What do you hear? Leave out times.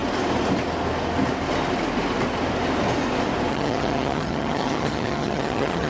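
English Electric Class 37 diesel locomotive with its V12 engine working as it draws a train of coaches out of the station.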